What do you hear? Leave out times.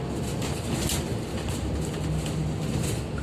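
Steady engine and road noise heard from inside a moving bus, with a low hum.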